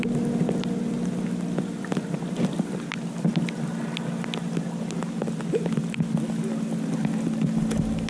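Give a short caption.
Rain falling.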